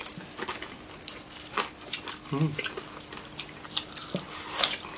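Close-miked mouth sounds of people eating with their hands: wet lip smacks and chewing clicks, scattered and irregular, with a brief murmur about two seconds in. A faint steady hum lies underneath.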